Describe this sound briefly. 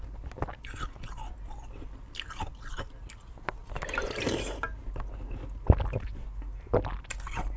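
Slushy ice from a frozen water bottle being bitten and chewed: close, irregular crunching and crackling.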